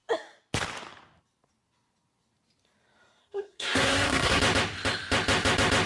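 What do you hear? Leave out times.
Machine-gun fire sound.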